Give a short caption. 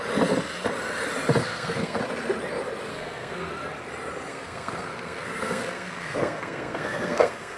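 Losi LMT electric RC monster trucks racing on a dirt track, running steadily with tyres on loose dirt.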